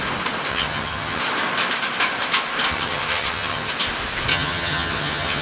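Heavy rain pouring down: a dense, steady hiss with many sharp spatters of drops landing close by.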